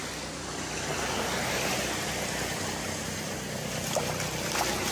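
Steady rushing of water and wind outdoors, with a few faint ticks near the end.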